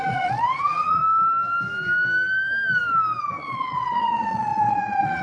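Emergency vehicle siren wailing: its pitch falls, jumps up about half a second in and climbs slowly, then slides slowly down again, with a short quick upward chirp near the end.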